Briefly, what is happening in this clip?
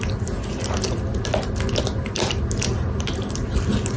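Silicone spatula mashing a block of butter into soft cream cheese in a stainless steel bowl.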